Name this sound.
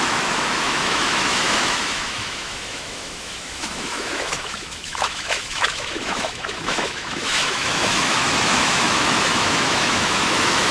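ocean waves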